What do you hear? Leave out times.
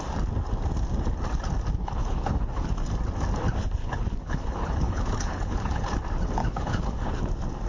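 Opens with the last, higher beep of the race start timer.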